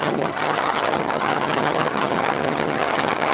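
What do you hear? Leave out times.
Custom Coasters International wooden roller coaster train running fast: a steady rush of wind on the microphone mixed with the dense clattering rumble of the wheels on the wooden track.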